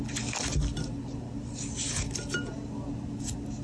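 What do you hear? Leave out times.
Fingers peeling the skin off a cooked sweet potato over a ceramic bowl.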